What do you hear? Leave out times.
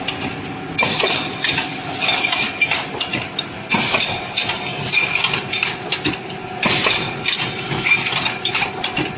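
Automatic coffee capsule production machine running: a steady motor hum under a rapid, irregular clatter of clicks and knocks from its pneumatic arms and capsule-handling stations, with recurring bursts of hiss.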